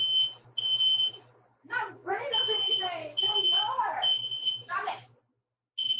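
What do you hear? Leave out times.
Smoke alarm sounding its three-beep alarm pattern: three sets of three loud, high-pitched beeps.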